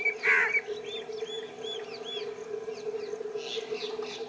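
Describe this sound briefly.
Outdoor ambience of insects droning and chirring steadily.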